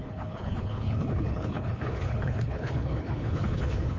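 A boat's motor running with a steady low rumble, with a few light clicks over it.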